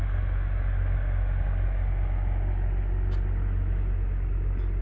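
A steady low rumble with a constant droning hum underneath, mechanical in character, unchanging throughout.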